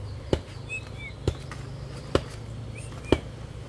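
Kitchen knife chopping food, four sharp knocks a little under a second apart, with a few faint bird chirps.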